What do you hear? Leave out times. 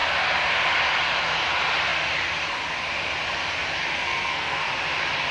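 Airbus A319-111 airliner's CFM56-5B turbofan engines running steadily at low power as it taxis: an even jet rush and whine with a low hum underneath, with no spool-up.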